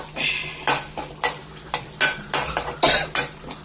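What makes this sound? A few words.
spoon in pan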